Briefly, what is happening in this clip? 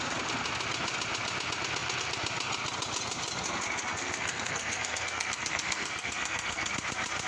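Toyota Camry 5S-FE 2.2-litre four-cylinder engine running just after starting, with a fast, even mechanical clatter over its running sound. It is an engine the mechanic calls broken.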